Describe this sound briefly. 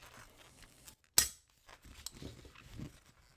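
Handling noise from a rusty diecast model car being turned over in gloved hands: irregular small clicks and taps as its hinged engine cover and doors are opened and closed and the metal body knocks on the tabletop, over a soft rustle of the fabric gloves, with a few sharper knocks along the way.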